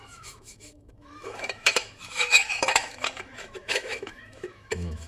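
An old toothbrush scrubbing softened paint off a motorcycle engine case cover and knocking about in a plastic tray of thinner mixed with petrol: a scraping clatter with many small clicks, loudest in the middle.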